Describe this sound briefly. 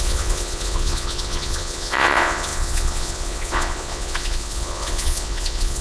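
Water from a tiered stone garden fountain falling into its basin: a steady patter of drops.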